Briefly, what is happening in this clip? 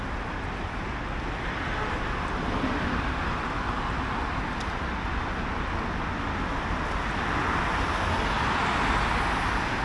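Road traffic noise.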